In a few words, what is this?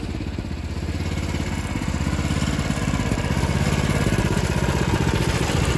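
sawmill engine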